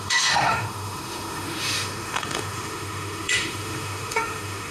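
Onion and tomato masala sizzling in oil in an aluminium pan while it is stirred with a spatula, with the tomatoes cooked down until tender. A loud metal clatter comes about half a second in, and a few short sharp knocks of the spatula on the pan follow.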